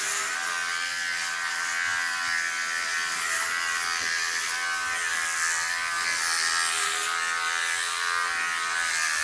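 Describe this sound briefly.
Electric hair clippers with a number-three guard buzzing steadily as they are run through short hair, the pitch wavering slightly as they go, with a few faint clicks.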